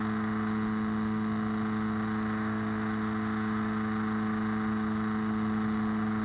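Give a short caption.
Dancing Wings FPV Spanner's motor and propeller in flight, heard from the plane's onboard camera: a steady hum over a hiss.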